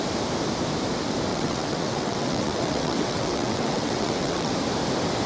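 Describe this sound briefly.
Steady outdoor background noise: an even rushing hiss with no distinct sounds standing out.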